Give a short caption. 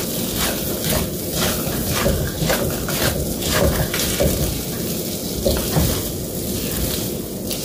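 Thick purple yam jam (ube halaya) being stirred in a pan.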